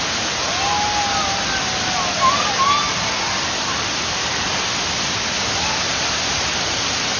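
Steady rush of a waterfall and river rapids, an even hiss of falling water, with a few short, faint calls between about a half and two and a half seconds in.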